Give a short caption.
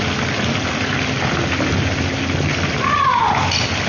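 Breaded chicken deep-frying in hot oil as the coating crisps: a steady sizzle with scattered sharp pops of spitting oil.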